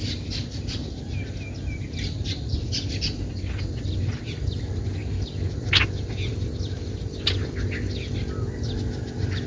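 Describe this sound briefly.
Small birds chirping and twittering in short, scattered calls.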